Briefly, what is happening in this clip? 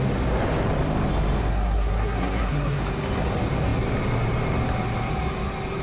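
Busy road traffic: vehicle engines running and passing, with a steady low rumble.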